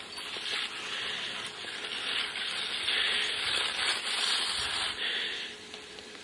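Skis carving giant slalom turns on hard snow: a scraping hiss from the edges that swells through the middle and fades near the end.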